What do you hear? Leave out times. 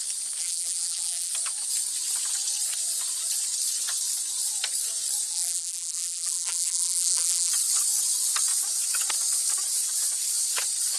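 Night insects chirring in a steady high-pitched chorus.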